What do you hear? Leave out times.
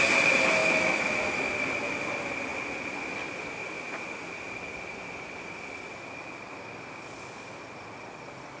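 Metro-North electric commuter train passing through the station at speed.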